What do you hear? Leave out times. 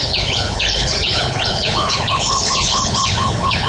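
Outdoor ambience of many birds and insects chirping rapidly and without pause, with a short, quick trill of repeated notes from a bird a few times.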